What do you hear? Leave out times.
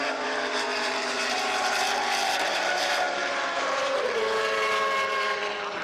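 Saleen S7-R's 7-litre Ford V8 racing engine at high revs as the car passes by and pulls away.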